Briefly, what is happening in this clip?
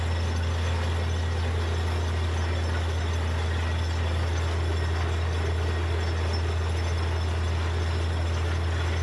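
Truck-mounted borewell drilling rig running steadily: a constant low, heavy drone, with an even rushing hiss of water and cuttings being blown up out of the borehole.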